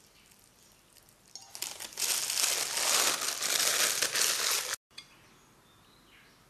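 Disposable plastic piping bag crinkling and rustling as it is handled and filled with lemon curd. It lasts about three seconds and cuts off suddenly.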